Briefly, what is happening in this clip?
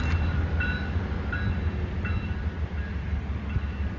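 GE Dash-9 diesel-electric locomotive running light through a level crossing: two long blasts of its multi-tone air horn.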